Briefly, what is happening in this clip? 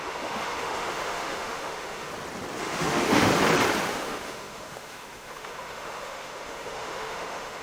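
Small waves washing onto a sandy beach.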